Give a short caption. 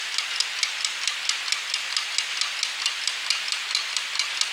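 Mechanical wind-up kitchen timer ticking as it counts down. The ticks are faint, rapid and perfectly even.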